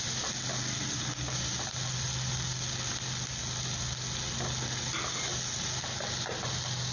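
Sliced onions and green capsicum sizzling in hot oil in a nonstick wok, stirred with a slotted spoon that clicks against the pan a few times.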